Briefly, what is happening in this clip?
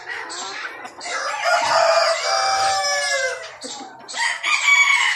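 Caged chickens.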